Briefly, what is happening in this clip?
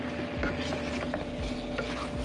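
Wooden spatula stirring spiced lamb rib pieces sizzling in an aluminium pot, with many short scrapes and knocks against the pot. A steady hum runs underneath.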